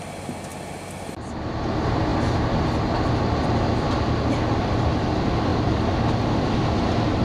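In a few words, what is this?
vehicle interior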